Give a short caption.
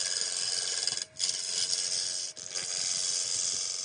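Wood lathe spinning a large ash table-leg blank while a spindle gouge cuts the shoulder from square to round, a steady hum under rough cutting noise.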